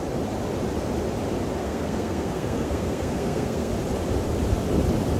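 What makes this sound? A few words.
ocean waves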